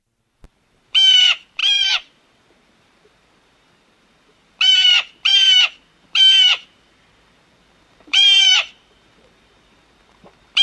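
Blue jay calling: eight short calls in quick groups of two, three, one and two.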